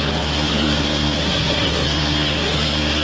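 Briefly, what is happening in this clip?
Piper Super Cub's piston engine and propeller running steadily in flight, heard inside the cabin as a low, even hum under a constant rush of noise.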